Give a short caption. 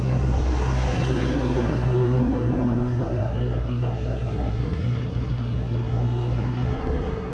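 Road traffic.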